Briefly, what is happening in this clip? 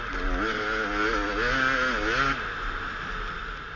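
2014 Yamaha YZ250 two-stroke motocross engine heard from the bike.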